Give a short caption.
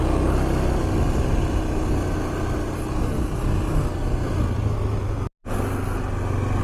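A 2008 Yamaha Grizzly 450 ATV's single-cylinder four-stroke engine running steadily under way on a dirt trail.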